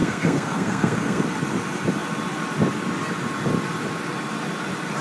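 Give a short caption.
Compressed air hissing steadily through a hose into a tractor tyre mounted on its rim.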